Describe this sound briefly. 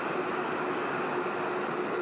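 Jet airliner engine noise during a landing: a steady, loud rush with a faint held hum.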